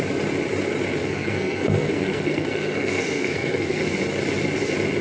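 Steady low mechanical hum with one dull thump about one and a half seconds in.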